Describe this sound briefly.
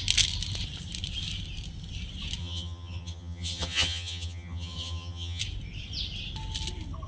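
Rustling and clicking of a cast net being gathered and sorted by hand, the mesh and its weighted edge knocking together in short, irregular bursts.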